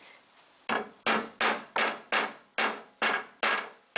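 Claw hammer striking wooden bed slats during assembly of a bed frame: after about a second of quiet, eight sharp, evenly paced blows, about three a second.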